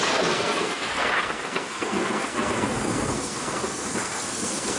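A sudden thunderclap right at the start, rumbling on for two or three seconds, over the steady hiss of heavy rain pouring down.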